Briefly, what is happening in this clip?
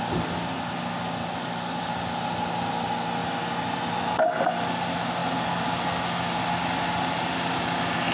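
Engine of a SANY 55 m truck-mounted concrete pump running steadily with a constant hum.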